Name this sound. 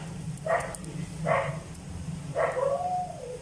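dog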